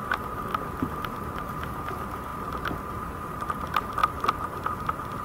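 Maltese puppies shuffling and nuzzling one another: faint, irregular small clicks and taps, bunched in quick clusters, over a steady faint high hum.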